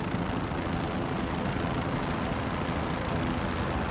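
Helicopter running close by: a steady, dense rotor and turbine noise with a low throb.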